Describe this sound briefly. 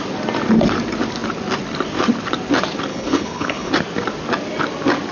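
Close-miked chewing and mouth sounds of someone eating rice and vegetables with her hands: a steady run of short wet clicks and smacks.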